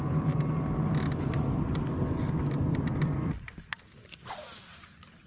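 A boat motor runs with a steady low hum and cuts off suddenly about three and a half seconds in. After that it is quiet apart from a few faint clicks.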